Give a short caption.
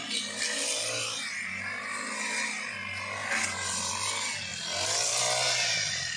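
Gasoline brush cutter engine running and revving up and down again and again as it cuts through tall grass.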